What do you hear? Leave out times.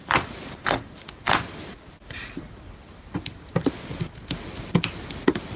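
Slime being pressed and poked with fingers, clicking and popping sharply.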